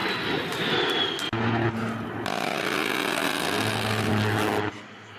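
Vehicle engine running with a rushing noise and a low steady hum that swells twice, dropping away sharply about five seconds in.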